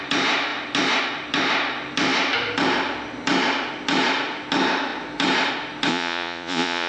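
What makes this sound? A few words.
hammer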